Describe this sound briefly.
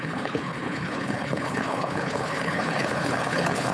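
Hyundai Terracan 4x4 running on a rough off-road track.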